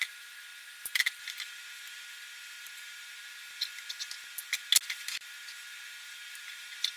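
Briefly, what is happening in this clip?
Scissors snipping through blouse fabric in several short runs of quick clicks, with cloth being handled in between.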